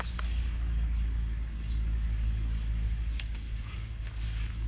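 Steady low rumble of wind and handling on the microphone under a constant high insect drone, with a few sharp clicks: two near the start and two more about three and a half seconds in.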